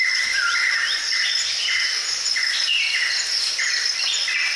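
Forest ambience: birds chirping in many short, repeated calls over a steady high-pitched insect trill.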